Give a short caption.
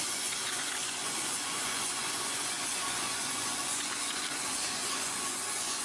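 Drip-irrigation pipe extrusion line running: a steady, even hiss of machinery with a faint low hum underneath.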